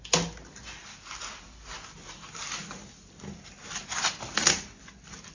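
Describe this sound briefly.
Cardboard TV box being opened by hand: scattered knocks, scrapes and rustles of the cardboard and its packing.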